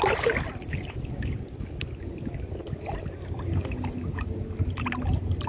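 River water sloshing and lapping around a camera held at the surface, with small clicks and drips throughout. A short loud burst comes right at the start.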